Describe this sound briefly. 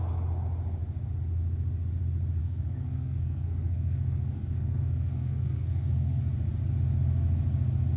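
Diesel-electric locomotives of a coal train, Aurizon 2300 class with 2347D leading, approaching and drawing alongside. A steady low engine drone grows louder.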